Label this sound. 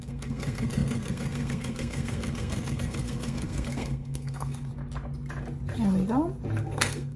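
sewing machine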